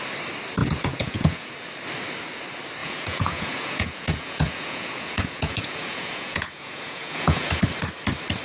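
Typing on a computer keyboard, entering a login password: a few scattered keystrokes at first, then a quicker, irregular run of keystrokes from about three seconds in.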